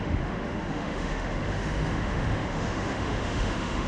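Steady rumble of wind and road noise on a camera moving along a street.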